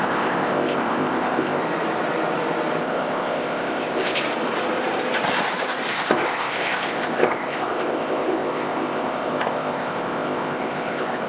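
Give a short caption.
Liebherr R960 demolition excavator's 250 kW diesel engine and hydraulics running under load while its hydraulic crusher jaws grind into concrete and rebar.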